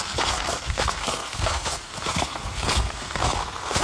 Walking on a back road in rural Vermont.